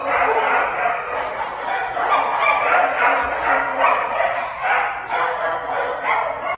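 A young terrier-mix dog making short yips and barks while playing rough with a person's hand. The sound stops abruptly near the end.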